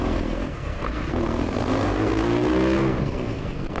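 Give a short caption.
Dirt bike engine being ridden hard on a motocross track, revving up and easing off again and again as the rider accelerates out of turns and over the track.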